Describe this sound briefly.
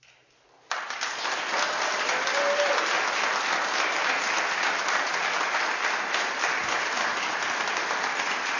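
Audience applauding, starting suddenly after a moment of near silence, holding steady.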